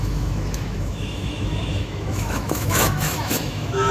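Fish flesh and skin being sliced against the upright blade of a boti, heard as faint, short scraping strokes, a few of them in the second half.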